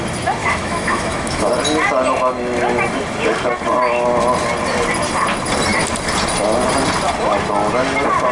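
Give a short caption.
Nissan Diesel U-UA440LSN city bus heard from inside: the diesel engine running under way, its pitch rising and falling several times as the bus pulls through its gears.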